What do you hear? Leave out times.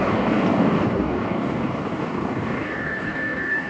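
VW Passat B6 1.9 TDI running, its diesel engine and tyre noise steady with a few sharp clicks.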